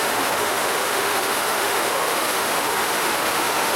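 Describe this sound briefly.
Steady hum of a mass of honeybees at an open hive, an even wash of sound with no breaks or sudden events.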